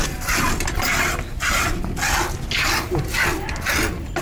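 Milk squirting from a water buffalo's teats into a steel bucket during hand milking: short hissing jets in a quick, steady rhythm of about two or three a second.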